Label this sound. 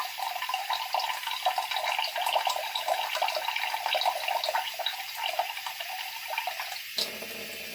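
water tap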